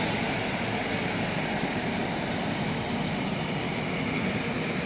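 Spray-foam insulation rig's machinery running with a steady, even noise.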